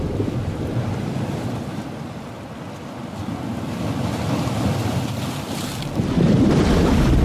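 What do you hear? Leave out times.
Ocean water ambience.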